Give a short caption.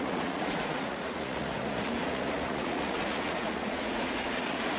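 Intermodal freight train of containers and trailers on well cars rolling past: a continuous rumble with a steady low hum from the wheels and scattered clicks over the rail joints.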